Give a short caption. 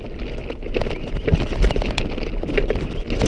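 Mountain bike rolling over a rough dirt and gravel trail: tyre noise on loose ground with irregular clicks, knocks and rattles from the bike.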